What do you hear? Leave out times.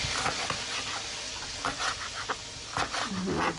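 A kitchen knife chopping green bell pepper on a plastic cutting board, giving irregular sharp knocks of the blade on the board. Behind it runs the steady sizzle of chicken frying in the paella pan.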